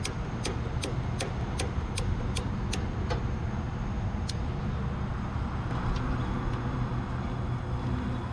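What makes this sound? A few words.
lighter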